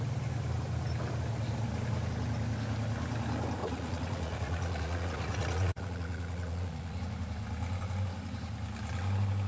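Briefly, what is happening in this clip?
Rock-crawling buggy's engine running at low revs, its pitch and level rising and falling as the buggy works slowly up a rock ledge.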